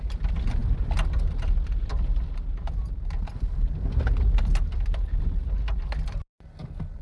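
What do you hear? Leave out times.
A Chevrolet heard from inside its cab as it creeps along a muddy off-road trail: a steady low engine and tyre rumble, with frequent rattling and clicking from loose things in the cab.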